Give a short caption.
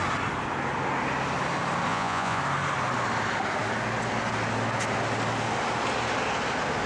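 Passing road traffic: vehicles driving by, with low engine tones that change pitch.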